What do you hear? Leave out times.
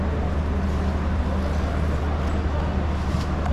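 Busy street ambience: a steady low engine or generator hum under a constant wash of noise and indistinct background voices, with a few faint clicks.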